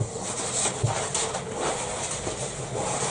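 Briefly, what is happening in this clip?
Roller blind being handled: the stiff fabric rustling and swishing as it is unrolled off its tube.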